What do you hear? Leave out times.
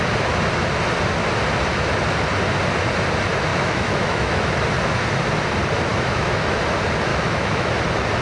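Rushing water.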